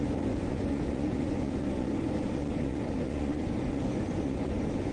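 Steady low hum of room noise, even throughout, with no distinct events.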